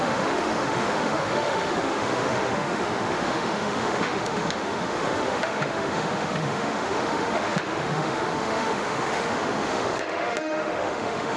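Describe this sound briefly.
Steady rushing noise of the burner under a large aluminium biryani pot, with several sharp clinks of a steel ladle against the pot as the rice and vegetables in water are stirred.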